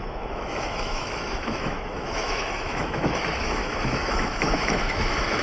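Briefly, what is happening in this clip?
Traxxas TRX-4 scale RC crawler driving over loose dirt, its tyres crunching.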